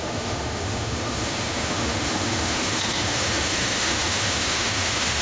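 Pan of mushrooms, onion and garlic sizzling, the sizzle swelling about one and a half seconds in as vodka is poured into the hot pan. Two short clicks a little after the three-second mark.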